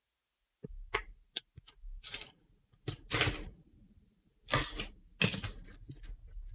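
Plastic shrink wrap crinkling and tearing as a sealed trading-card hobby box is unwrapped by hand, in irregular crackly bursts with small clicks and knocks from the box being handled.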